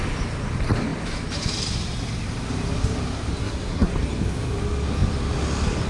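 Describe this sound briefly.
Street traffic: motor vehicles running and passing, a steady low rumble with a few sharp clicks.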